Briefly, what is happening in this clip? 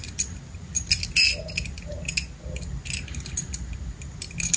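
Small toy cars handled in the fingers close to the microphone: scattered light clicks and rattles of their small plastic and metal parts.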